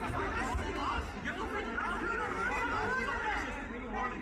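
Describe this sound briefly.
Several voices chattering and calling at once, not clearly words.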